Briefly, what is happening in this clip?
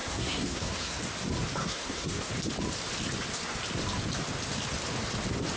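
Steady rain falling, with irregular low thuds of drops or gusts close by.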